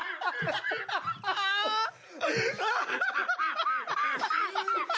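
Men laughing and snickering together.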